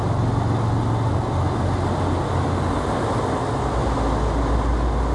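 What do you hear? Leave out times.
JR Shikoku 2000 series diesel multiple unit pulling away from a platform, its diesel engines under load as the cars pass at low speed.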